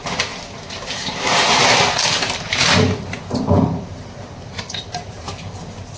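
Plastic packet rustling and kitchen handling knocks as boondi is poured into a steel bowl, with one sharp knock a little under halfway through and a duller thud just after.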